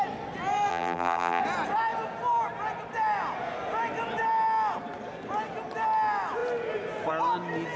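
Spectators shouting at a wrestling bout: loud, high-pitched yells from several voices overlapping, with crowd noise behind.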